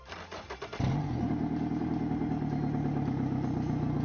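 Yamaha outboard motor cranked by its starter for under a second, then catching and running at a steady idle.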